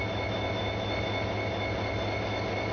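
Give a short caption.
C-class diesel-electric locomotive idling at a standstill: a steady low engine hum with a thin, steady high-pitched whine over it.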